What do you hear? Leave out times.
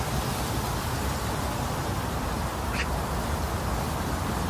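Wind blowing steadily, an even rushing noise weighted toward the low end with a low rumble beneath it, and a few faint, brief high ticks scattered through it.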